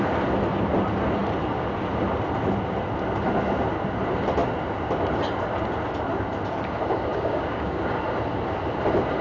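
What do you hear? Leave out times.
E217-series electric train running at speed, heard from inside the leading car: a steady rumble of wheels on rail with scattered, irregular clacks from the wheels over the track.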